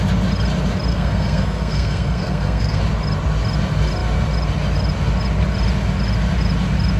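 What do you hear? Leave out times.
Self-propelled forage harvester running in a cornfield, chopping whole corn plants for silage and blowing them into a wagon: a steady low machine drone.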